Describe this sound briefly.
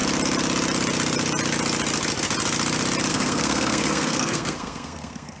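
Air-cooled VW Beetle flat-four engine running steadily on all four cylinders with its throttle held open by hand at the carburetor.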